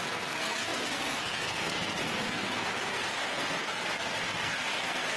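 Lionel O-gauge model freight trains rolling on three-rail track, a steady, even rumble and clatter of wheels, with a second train joining on the near track.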